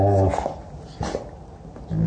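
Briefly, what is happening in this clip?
Two dogs growling in play.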